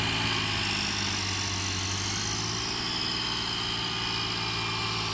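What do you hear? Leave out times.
Diesel engines of a Cat D6K2 crawler dozer and a John Deere tractor pulling a scraper pan, running steadily under load while moving dirt.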